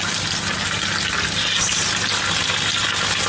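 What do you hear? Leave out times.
Marinated mutton pieces sizzling and crackling in hot ghee over a high flame as they are laid into the pan.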